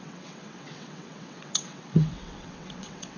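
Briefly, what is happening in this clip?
Light, irregular clicks and soft rustle of a metal crochet hook and yarn being worked into double crochet stitches.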